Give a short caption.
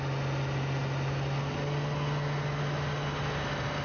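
Nissan Cefiro A31's engine pulling under load on a chassis dynamometer.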